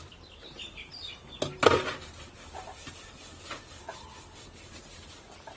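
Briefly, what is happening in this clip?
Hands scrubbing a whole snakehead fish with coarse salt in a stainless steel basin to clean it: scratchy rubbing strokes, with several sharp knocks against the basin.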